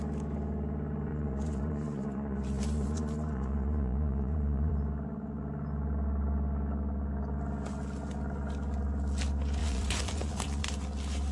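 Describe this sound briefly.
A steady low engine drone runs underneath the scraping, crunching and knocking of a dry log and sticks being handled and set in place on a forked support.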